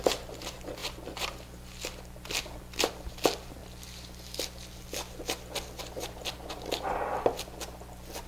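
Chef's knife chopping curly kale on a cutting board: an uneven run of faint, crisp taps, two or three a second.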